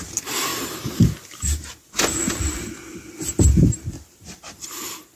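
Handling noises in a truck cab: a few scattered knocks and clicks of hands on plastic trim and a strap, with some brief low thuds.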